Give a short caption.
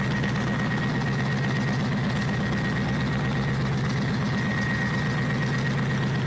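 PzH 2000 self-propelled howitzer's MTU V8 diesel engine idling.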